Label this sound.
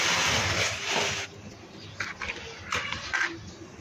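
plastic sheet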